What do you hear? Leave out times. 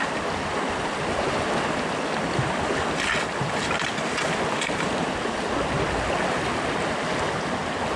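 Steady rush of water running through a lake spillway.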